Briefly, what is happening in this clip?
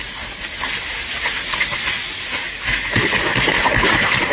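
Dry straw rustling and crackling as armloads are dropped onto wet mud and trampled, with the dense clicking of footsteps treading it in.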